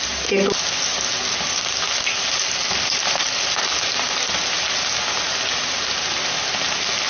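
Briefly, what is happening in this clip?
Cornflour-and-curd-coated soya chunks deep-frying in hot oil: a steady sizzle full of fine crackles, with fresh chunks being dropped in one by one.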